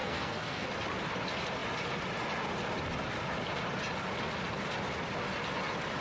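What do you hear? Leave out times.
Barge-load of river cobblestones flowing out of the hold, stones sliding and tumbling down the sloped deck into the unloading opening: a continuous, dense clattering rumble of rock on rock and steel, steady throughout.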